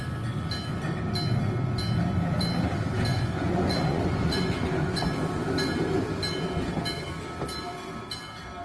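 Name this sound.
level crossing bell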